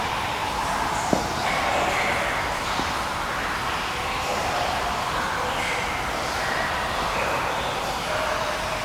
Audun-le-Tiche, France - The inclined hopper
In an undeground mine, an inclined hopper. There's 4 meters deep water and there's a deep mine ambience.